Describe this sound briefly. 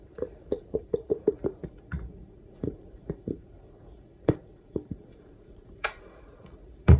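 Plastic honey bottle being handled and squeezed over a ceramic mug.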